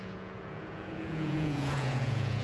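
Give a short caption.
A string of racing cars driving past one after another at formation-lap pace. Each engine note drops in pitch as its car goes by.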